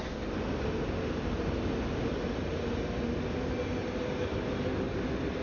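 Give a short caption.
EN57 electric multiple unit pulling away.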